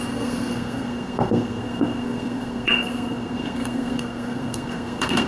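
A few small sharp clicks and knocks as pens and a wooden wand are handled on a wooden table, the sharpest click about two and a half seconds in, with a faint steady hum underneath. Near the end comes a rustling clatter of pens being moved.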